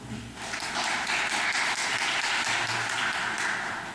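Audience applauding: a round of many separate hand claps that starts about half a second in and fades away near the end.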